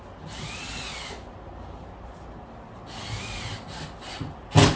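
A handheld power drill is run in two short bursts, its pitch winding up and back down each time. A single sharp knock, the loudest sound, comes near the end.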